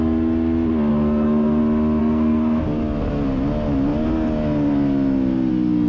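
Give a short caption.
Kawasaki Ninja 400 parallel-twin engine at racing speed, rising in pitch through each gear with a sharp drop at every upshift.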